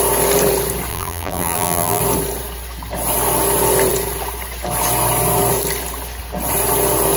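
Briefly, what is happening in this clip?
Electrolux Turbo LTC15 top-load washing machine agitating.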